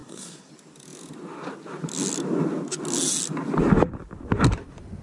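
Baitcasting reel's line-out clicker ratcheting in short bursts as a fish pulls line from it. Heavy knocks from handling the rod and boat around four to five seconds in.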